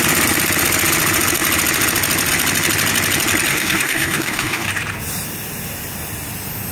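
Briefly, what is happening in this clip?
3D-printed plastic model steam engine running fast on compressed air, a rapid steady chatter of piston strokes and air exhaust, now running in reverse after its reversing lever has been pulled over.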